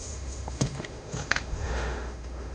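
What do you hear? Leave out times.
A few light clicks and knocks of a cordless driver being set down on a wooden workbench and hands handling a motorcycle carburetor's spring-loaded top cover.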